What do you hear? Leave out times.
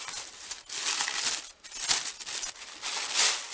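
Tissue paper crinkling and rustling in irregular bursts as it is unfolded by hand from around a wrapped planner cover.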